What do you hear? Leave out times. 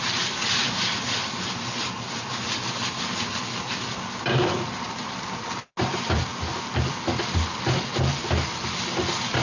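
Chow mein noodles sizzling in a non-stick wok over a gas flame while the wok is tossed, the sizzle fading slowly.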